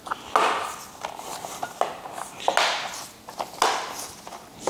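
Plastic backbone cover on a Harley-Davidson touring frame being pressed back into place: five sharp clicks, spaced about a second apart, as its push clips snap home, with soft handling noise between.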